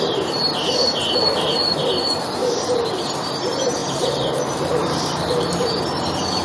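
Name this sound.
songbird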